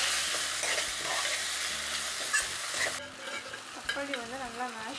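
Chopped tomatoes sizzling in hot oil in a metal kadai while a steel spoon stirs them, clicking and scraping against the pan. About three seconds in, the loud sizzle cuts off abruptly to a quieter one.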